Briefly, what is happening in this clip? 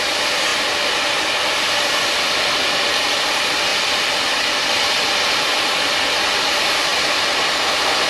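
Steady hiss of rain falling.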